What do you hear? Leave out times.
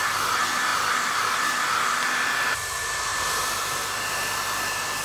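Hair dryer running steadily: a continuous rush of blown air with a faint steady whine riding on it.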